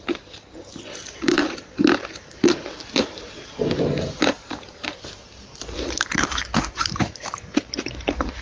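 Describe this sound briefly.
Slate pencils being bitten and chewed close to the microphone: a string of sharp, irregular crunches of brittle slate, with short pauses between bites.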